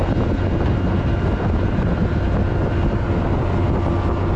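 Heavy construction machinery's diesel engine running loudly and steadily, with a steady whine that comes in more strongly about halfway through.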